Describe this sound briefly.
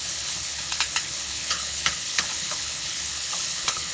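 Diced meat sizzling in a nonstick frying pan, with scattered clicks and taps of a spatula against the pan.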